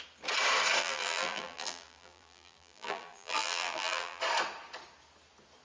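Aluminium kitchen support legs scraping and rattling along the camper kitchen's bench top as they are laid and slid into place. There are two rasping scrapes, each about a second and a half long, one near the start and one around the middle.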